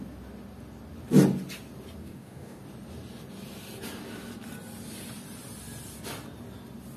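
Handling noise from the headset and stand: one dull knock about a second in, then faint rubbing and a couple of light clicks near the end, over a faint steady hum.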